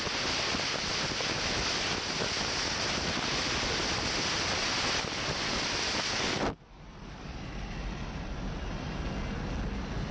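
Heavy wind rushing over the microphone of a camera outside a car moving at highway speed, over the rumble of the car on the road. About six seconds in, the hiss suddenly drops away and a quieter, lower rumble carries on.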